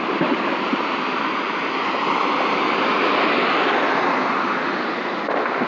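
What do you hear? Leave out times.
A vehicle passing on the road.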